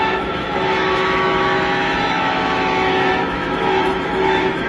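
Model diesel locomotive's onboard sound system blowing its horn: a short blast, a long one, then two short ones, over the steady running sound of the engine.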